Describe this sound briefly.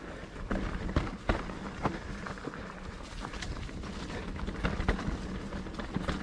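Mountain bike ridden over a rough trail: tyres rolling over rocks and gravel with many irregular knocks and rattles, over a steady low rumble.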